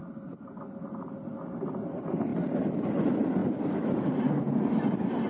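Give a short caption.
A passenger train passing close by.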